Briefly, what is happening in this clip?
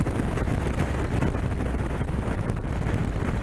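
Wind rushing over the microphone on a motorcycle moving at road speed, over the steady drone of its engine and tyres.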